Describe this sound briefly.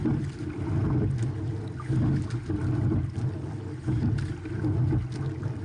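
Water rushing along the hull of a racing double scull under way, with wind on a deck-mounted microphone.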